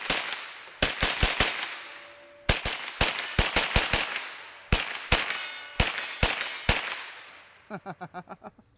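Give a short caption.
Sterling Mk.6 semi-automatic 9mm carbine fired as fast as the trigger can be pulled, about twenty shots in quick uneven strings, each trailing off in a long echo.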